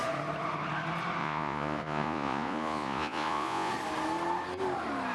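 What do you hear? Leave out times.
Drift cars sliding sideways, their engines revving up and down hard over the screech of spinning tyres.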